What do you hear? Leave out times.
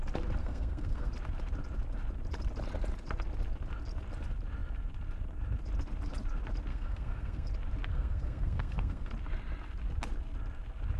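Mountain bike riding over a rough trail: steady rumble from the tyres and wind on the microphone, with frequent short rattles and knocks from the bike over the bumps.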